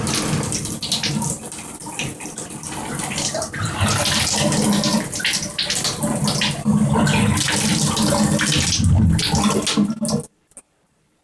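Water running from a bathtub faucet and splashing into the tub, cutting off abruptly near the end.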